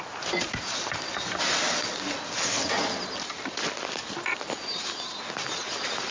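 Footsteps and a loaded wheelbarrow moving over dry leaf litter: crunching and rustling with a few sharp knocks and rattles, the loudest knock about a second in. Faint bird chirps now and then.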